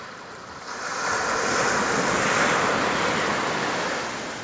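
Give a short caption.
Surf on a sandy beach: a wave breaks and washes up the sand.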